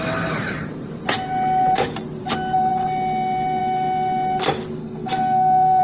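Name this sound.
vending machine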